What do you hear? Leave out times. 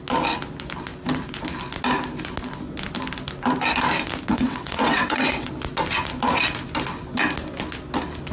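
Steel ladle stirring and scraping seeds and dry coconut pieces around a dry nonstick pan as they roast, making a run of irregular clicks and scrapes.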